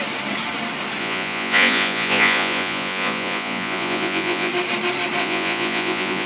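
UP Plus 2 3D printer running a print, its stepper motors driving the extruder head rapidly back and forth while laying hatch infill at a sped-up 100 mm/s. Sharp clicks come twice about one and a half seconds in and once near the end, and a steady hum joins in from about three and a half seconds in.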